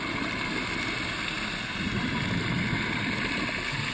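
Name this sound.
scuba bubbles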